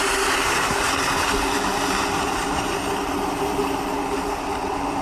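Sled sliding off over snow: a hissing rush that is loudest at the start and slowly fades, then drops out abruptly near the end.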